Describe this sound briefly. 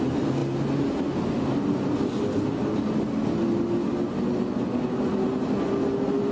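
Shin-Keisei 500-series electric train (car 504) with nose-suspended traction motors, heard from the cab: the motor and gear hum climbs steadily in pitch as the train gathers speed, over a continuous wheel-on-rail rumble.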